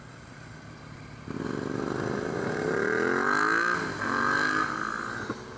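A motorcycle engine accelerating past, its pitch climbing for about two seconds, then dropping as the throttle eases, rising briefly once more and fading away.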